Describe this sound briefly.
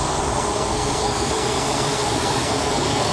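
Boeing 737 takeoff heard from inside the main wheel well.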